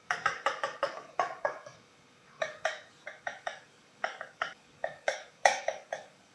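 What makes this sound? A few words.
knife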